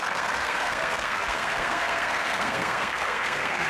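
Studio audience applauding steadily, with laughter mixed in, in response to a punchline.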